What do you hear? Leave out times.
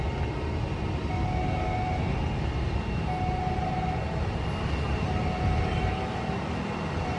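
Airbus A320 jet engines running at low power on the runway: a steady rumble with a thin steady whine above it.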